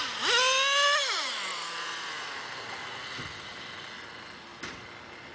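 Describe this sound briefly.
Traxxas Jato 3.3 RC buggy's small two-stroke nitro engine revving.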